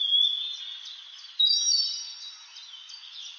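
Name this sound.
bird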